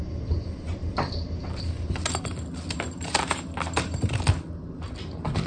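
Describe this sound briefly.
Cat wand toy rattling and scraping as it is swished across tatami mats.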